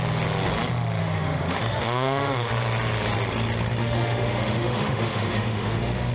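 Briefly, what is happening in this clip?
Compact demolition derby car's engine running hard, its revs rising and falling over and over as the car is driven. Heard from inside the stripped-out cabin.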